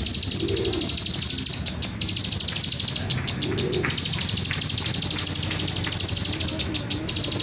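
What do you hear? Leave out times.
Bar-winged prinia (ciblek) singing: a rapid, high-pitched buzzing trill held in long runs with short breaks between them, over a steady low background rumble.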